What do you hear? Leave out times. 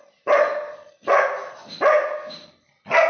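German Shepherd puppy alert-barking at a goat, guarding its house. It starts with a quick run of barks.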